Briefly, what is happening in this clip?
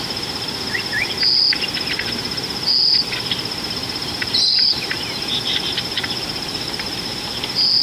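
Insects calling.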